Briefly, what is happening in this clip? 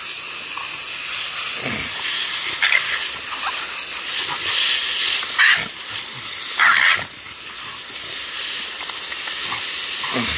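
Steady hiss of a garden hose spraying water, with a French bulldog barking at the spray in about a dozen short, sharp barks, some dropping in pitch.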